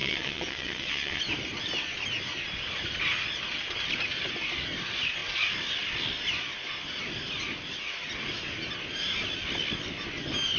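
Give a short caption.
Seabird colony.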